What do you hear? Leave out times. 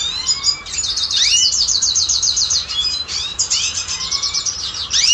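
Caged red siskins singing: fast, high trills alternating with short sweeping chirps, several birds overlapping almost without pause.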